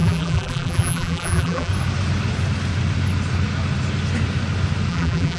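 Motor vehicle running past, a steady low engine drone with road noise.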